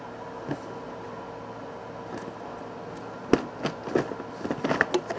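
Steady background hum, with a scatter of short clicks and knocks from about three and a half seconds in as a small gift box is opened to take out a choker and the phone is handled.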